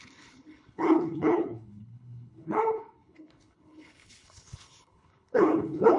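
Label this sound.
dog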